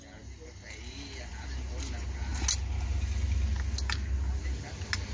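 Sharp metal clicks, four in all, as slip-joint pliers press and lever a steel snap ring into its groove on a starter motor's armature shaft. Under them a low rumble swells through the middle and eases near the end.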